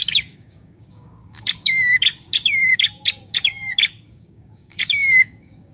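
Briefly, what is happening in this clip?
Caged prinia (prenjak) calling with its relaxed call.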